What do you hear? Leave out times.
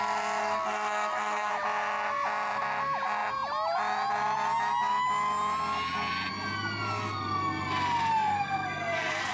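Several fire trucks' sirens sounding at once.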